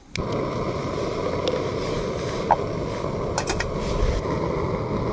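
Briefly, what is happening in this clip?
A metal spoon scraping and clinking against a metal camping pot.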